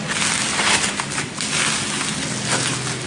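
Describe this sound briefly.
Pink floam slime being stretched and squeezed by hand, its foam beads crackling and popping in a dense run of tiny clicks.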